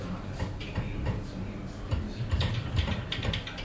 heiligenhaus, spielsalon
aufnahme in einem der zahlreichen lokalen spielsalons, der direkt an der den ort zerteilenden hauptstarsse liegt
project: social ambiences/ listen to the people - in & outdoor nearfield recordings
hauptstrasse, spielsalon